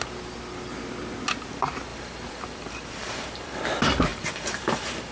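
Light handling noise on a workbench: a few sharp clicks and taps as small tools and a steel ruler are moved about, the loudest cluster about three and a half seconds in.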